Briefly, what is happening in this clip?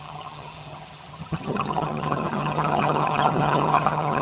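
A scuba diver breathing through a regulator underwater.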